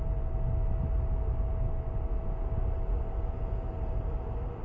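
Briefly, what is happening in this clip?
Wind buffeting the microphone in a steady low rumble, with the ground control station's cooling fan giving a constant thin whine underneath.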